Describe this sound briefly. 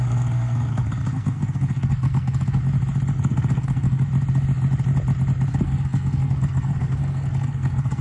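Paratrike's propeller engine, fitted with a reduction gearbox and two carburettors, running with its propeller turning.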